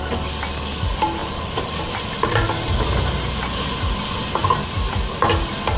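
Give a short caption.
Chopped onion, tomato and green chillies sizzling in oil in a clay pot while a wooden spatula stirs them.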